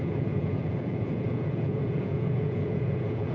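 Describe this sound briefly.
Steady rumble of a train running on rails: wheels on the track.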